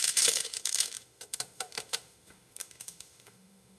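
Dry yeast granules pouring from a sachet into a plastic blender jar, a sandy hiss for about the first second, then a run of light clicks that die away after about three and a half seconds.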